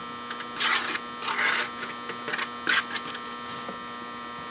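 Steady electrical mains hum, with three or four brief rustles about one, one and a half and three seconds in, as a hand-held sheet of paper is moved.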